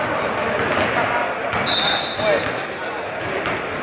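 A basketball bouncing on a sports-hall floor with scattered knocks, amid voices echoing in the hall. A high steady tone lasts about a second and a half, starting about two seconds in.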